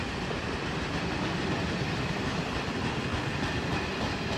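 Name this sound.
train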